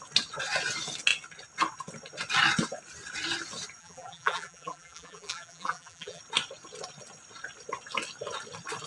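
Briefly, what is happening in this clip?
Thick chocolate rice porridge simmering in an aluminium pan, with small irregular pops and spoon scrapes throughout.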